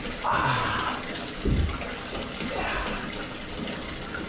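Hot water running from the tap into a bathtub as it fills, with a steady rush. About half a second in there is a louder surge of water sound, and a low thump comes near two seconds.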